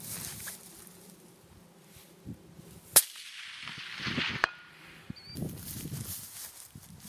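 A suppressed .300 Winchester Magnum rifle fires once, and the report rolls away over about a second and a half. Then comes a sharp distant clang from the steel target plate being hit at 400 yards, with a brief faint ring.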